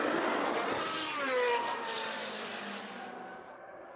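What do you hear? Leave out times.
Benetton B197 Formula One car's 3.0-litre Renault V10 at high revs driving past.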